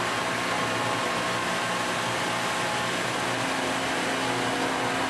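Hydraulic power unit of a 1,018-ton up-acting hydraulic press running steadily as the press opens after decompression: a steady hum over a broad hiss. An extra low hum joins for a couple of seconds near the end.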